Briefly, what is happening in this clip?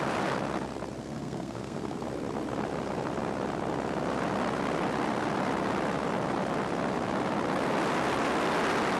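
Steady drone of a light aircraft in flight: engine, propeller and rushing air heard from inside the cabin.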